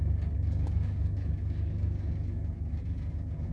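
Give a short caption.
Otis elevator car travelling upward, heard from inside the cab.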